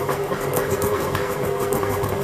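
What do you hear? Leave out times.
KitchenAid stand mixer running steadily, its motor humming with a fast, regular ticking as the beater turns through cake batter, mixing it just until combined.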